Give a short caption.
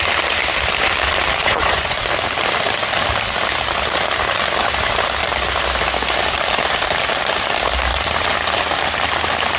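Heavy rain falling steadily on a tarp overhead, a dense patter of drops.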